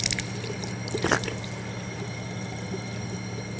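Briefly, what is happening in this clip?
Water running steadily from a faucet into a washbasin, with a few brief splashes as a man rinses his mouth with handfuls of water.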